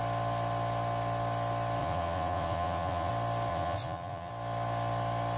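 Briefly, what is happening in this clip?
Electric air compressor running steadily while a lawn tractor tire's new inner tube is inflated through its valve stem.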